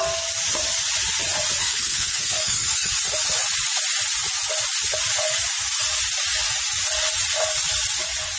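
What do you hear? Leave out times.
Coconut rhinoceros beetle larvae and sliced garlic sizzling steadily in hot oil in a cast-iron skillet, stirred now and then with a wooden spatula.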